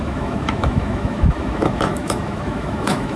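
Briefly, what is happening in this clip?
Irregular small metallic clicks and taps as a spring bar tool works the spring bars of a steel watch bracelet and leather strap against the watch case, over a faint steady hum.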